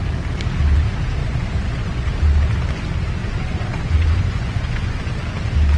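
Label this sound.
wind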